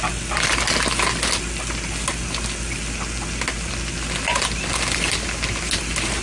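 Breaded chicken tenders crackling on the hot plate of a George Foreman grill: scattered small pops and clicks starting about half a second in.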